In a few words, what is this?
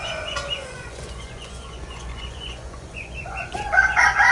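rooster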